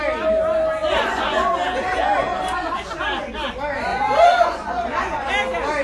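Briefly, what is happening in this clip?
Overlapping voices of a church congregation and speakers calling out together, with no single voice leading.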